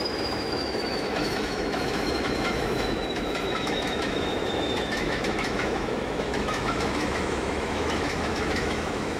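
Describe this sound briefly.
Heritage diesel-hauled passenger train rolling across a steel girder railway bridge, a steady clatter of wheels on the rails.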